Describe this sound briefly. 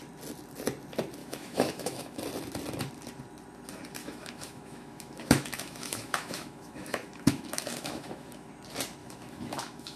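Clear plastic wrap and packing tape crinkling and tearing as a cardboard shipping box is unwrapped by hand, in irregular crackles with a few sharper clicks.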